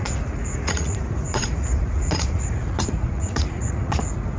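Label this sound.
stream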